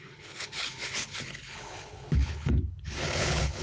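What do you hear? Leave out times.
Fingers rubbing and squeezing a stretchy rubber crocodile squish toy: a dry, scratchy rubbing.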